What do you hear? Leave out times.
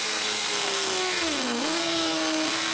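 Race car engine heard from inside the open cockpit, running hard at high revs under wind and road noise.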